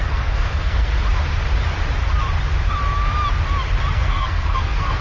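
Steady wash of surf and wind with gulls calling over it, short calls coming in a quick series through the middle.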